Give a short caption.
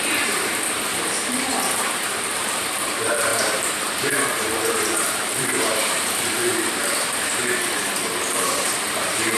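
Indistinct voices talking at a distance, over a steady high-pitched hiss.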